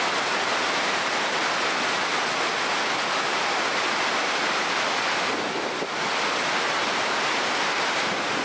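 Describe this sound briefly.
Large waterfall running: a steady, loud rush of falling water.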